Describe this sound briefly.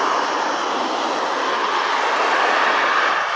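Distant Airbus A320 jet engines running at low power as the airliner moves along the runway: a steady rushing whoosh that eases slightly a couple of times.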